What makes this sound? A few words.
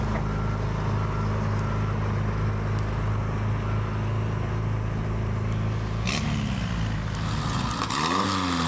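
tractor engine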